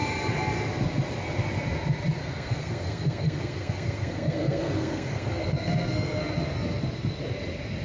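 Stadler FLIRT electric train passing over the level crossing: a steady rumble of wheels on rail with irregular knocks running through it.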